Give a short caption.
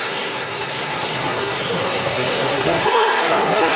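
Train horn sounding three blasts over a steady low running hum.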